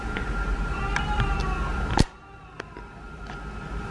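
A toddler's faint, distant voice wailing in another room, over a low room hum. About two seconds in comes a single sharp click, after which the background drops away.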